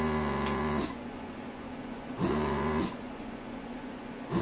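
Brushless vacuum pump of a desoldering station humming. It runs for about a second and cuts off, then starts again twice in short bursts, each rising quickly in pitch as it spins up. The pump runs but draws almost no suction through the desoldering iron; the owner suspects the pump is defective.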